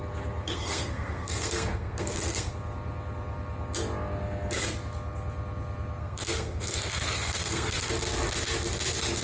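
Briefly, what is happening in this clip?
Stick (arc) welding with a flux-coated electrode.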